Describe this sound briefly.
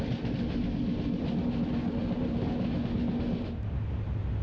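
Wheels of an LHB passenger coach running over the rails at speed, a dense rumble and clatter heard through the open coach door.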